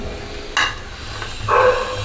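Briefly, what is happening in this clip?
Metal spoon clinking and scraping against a stainless steel bowl while stirring a moist peanut salad, in a few separate knocks.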